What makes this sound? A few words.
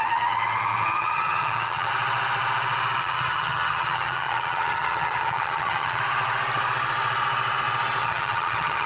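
electric motor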